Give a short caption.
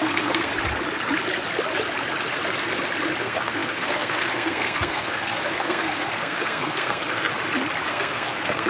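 Rain-swollen woodland stream running fast over the ground and rocks, a steady rush of gurgling water. It is runoff from heavy overnight rain, flowing where there was no water the day before.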